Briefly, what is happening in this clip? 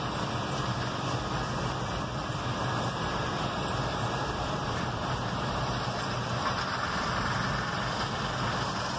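Steady running noise of a Massey Ferguson 850 diesel combine harvesting soybeans, heard from inside a vehicle driving alongside it and mixed with that vehicle's own engine and tyre noise.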